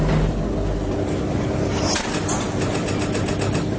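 A steady mechanical hum, with a fast run of even clicks a little past halfway.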